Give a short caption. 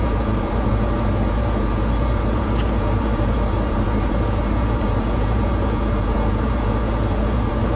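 Steady mechanical hum: a constant low drone with a faint steady whine above it, and a few faint clicks here and there.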